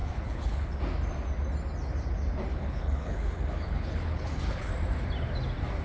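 Open-air background noise: a steady low rumble with a few faint high bird chirps.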